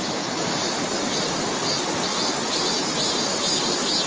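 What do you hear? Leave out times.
Mountain stream rushing over boulders in a steady wash of water, with a high insect chorus pulsing above it for most of the time.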